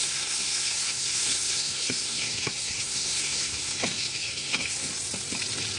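Chopped garlic sizzling in hot oil in a wok, stirred with a spatula, with a few light taps of the spatula against the pan.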